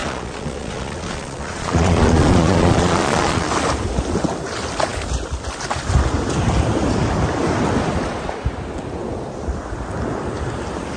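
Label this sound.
ocean waves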